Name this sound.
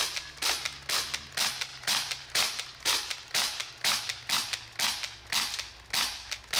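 BB gun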